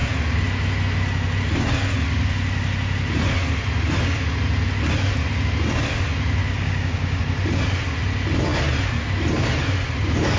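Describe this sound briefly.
BMW F850GS parallel-twin engine starting on the button, settling into a steady idle.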